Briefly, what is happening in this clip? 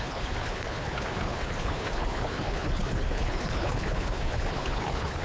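Steady running water trickling and splashing into a bath pool, with slight swells in level now and then.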